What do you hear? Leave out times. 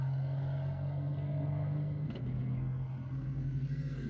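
Aston Martin Vantage race car's twin-turbo 4.0-litre V8 accelerating hard out of a slow corner.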